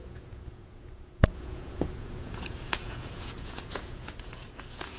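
Paper DVD mailer envelope being handled and unfolded by hand. A sharp click comes a little under one and a half seconds in, then a run of short paper crackles and rustles.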